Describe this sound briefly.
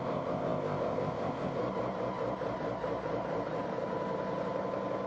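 Mazda 13B bridgeported rotary engine running on its first startup with a lumpy, pulsing idle.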